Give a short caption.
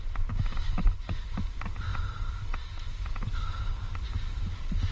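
Mountain bike ridden fast over a rough dirt fire road: a steady low rumble of wind on the camera microphone, with frequent sharp clicks and rattles from the bike and tyres jolting over the bumps.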